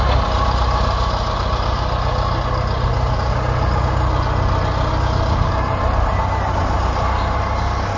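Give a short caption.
Diesel engines of self-loading concrete mixer trucks running steadily at low speed, a continuous low hum with a steady higher tone over it.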